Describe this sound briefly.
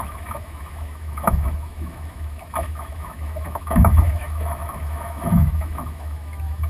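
Onboard sound of a Lightning sailing dinghy under way in light wind: water washing along the hull and wind rumbling on the microphone, broken by a few short knocks.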